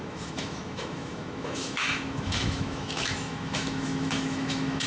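Scattered taps and knocks, the loudest about two seconds in, with a low steady hum coming in partway through.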